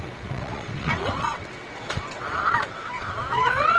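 Gulls calling: short runs of harsh, quickly repeated notes, with the loudest run near the end.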